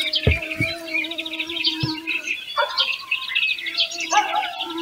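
Early-morning birdsong: several birds chirping and singing rapid high trills. A steady, drawn-out lower tone sounds underneath twice, and there are a few dull thumps in the first two seconds.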